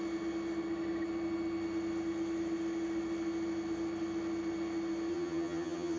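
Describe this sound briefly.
Small benchtop metal lathe running steadily with a loud, constant whine while it turns a metal shaft.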